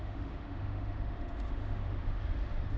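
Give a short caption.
2EL4 two-section electric locomotive pulling a freight train slowly away from a standstill: a steady low hum and drone from its running equipment.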